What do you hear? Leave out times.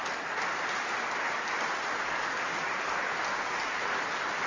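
Audience applauding.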